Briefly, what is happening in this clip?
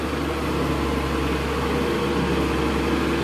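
New Holland TC5.30 combine harvester running close by: a loud, steady engine drone with no change in pace.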